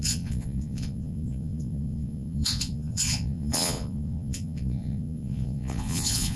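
Several sharp plastic clicks and taps as the small parts of a plastic faucet aerator are handled and pried apart, the loudest a little past halfway, over a steady low hum. Near the end the faucet is turned on and water briefly rushes into the sink.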